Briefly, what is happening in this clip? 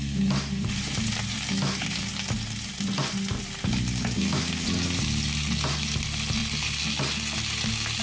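Vegetables (onion, bell peppers, potatoes, carrots, broccoli) sizzling as they fry in a nonstick pan, with frequent clicks and scrapes of stirring.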